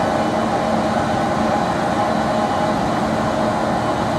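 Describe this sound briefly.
WAP-7 electric locomotive running past slowly at close range: a steady hum of several tones from its electrics and cooling blowers over wheel-and-rail rumble.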